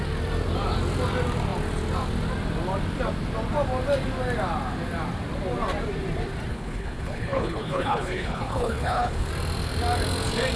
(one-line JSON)
{"title": "Sec., Mingdeng Rd., Ruifang Dist., New Taipei City - Taxi drivers", "date": "2012-06-05 17:32:00", "description": "In the square in front of the station, Taxi drivers\nSony PCM D50+ Soundman OKM II", "latitude": "25.11", "longitude": "121.81", "altitude": "63", "timezone": "Asia/Taipei"}